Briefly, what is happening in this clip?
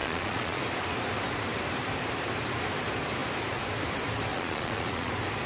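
Rain falling steadily on a tin roof: an even, unbroken hiss of many drops at a constant level.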